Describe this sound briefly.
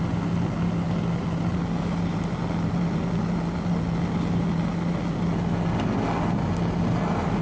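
A steady low hum over a constant hiss.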